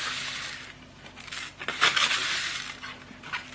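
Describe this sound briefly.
Paper seed packet of lettuce seeds crinkling and rustling in the hands as seeds are picked out of it with a thin metal pick.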